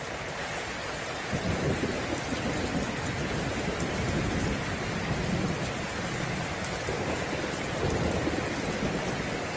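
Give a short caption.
Heavy rain hissing steadily, with thunder rumbling low several times over it.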